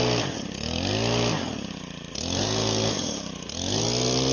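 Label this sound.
string trimmer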